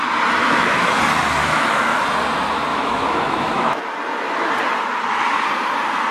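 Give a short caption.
Sports car engines driving past in street traffic, one after another, their pitch rising and falling as they rev and pass, over tyre and traffic noise. The sound changes abruptly several times where shots are cut together.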